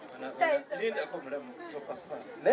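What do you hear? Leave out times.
A woman speaking briefly and laughing into a microphone over the chatter of a crowd.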